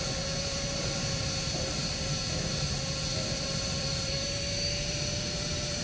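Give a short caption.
Handheld angle grinder running at a steady whine.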